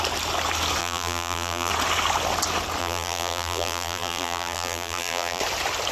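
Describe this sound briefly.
A dense school of fish thrashing and splashing at the water's surface in a feeding frenzy: a steady churning splash made of many small slaps.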